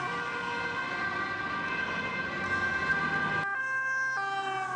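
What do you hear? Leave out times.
Dutch police two-tone sirens sounding on vehicles driving with urgency, alternating steadily between a high and a low pitch, with traffic noise beneath. The siren breaks off and picks up again a few times as the footage changes vehicles.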